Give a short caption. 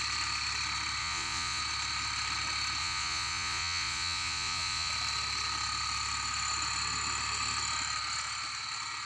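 A homemade 24-volt DC water pump running off a battery.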